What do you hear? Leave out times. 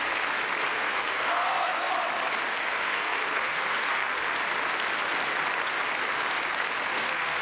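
Concert audience applauding steadily.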